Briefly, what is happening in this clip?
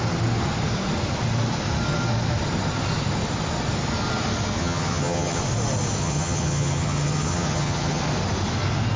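Steady low machine rumble from a shaft-straightening rig.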